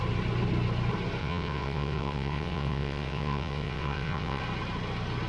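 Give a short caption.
Volvo B230 redblock 2.3-litre four-cylinder engine idling steadily with its oil filler cap off, as a rubber glove is worked over the filler opening to test for excess crankcase pressure.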